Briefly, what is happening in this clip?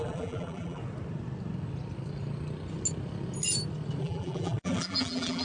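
A low, steady engine-like rumble with a couple of faint metallic clinks.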